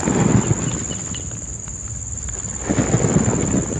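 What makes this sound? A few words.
rustling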